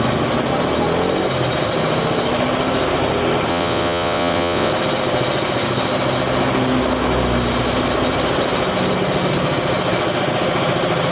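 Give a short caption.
Air compressor running steadily, supplying a paint spray gun, with the hiss of compressed air and paint spraying from the gun.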